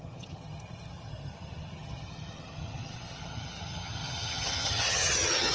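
Freewing F-16 radio-controlled jet's 90 mm electric ducted fan whining on a fly-by: it grows louder over the last few seconds, is loudest about five seconds in, and its pitch drops as it passes.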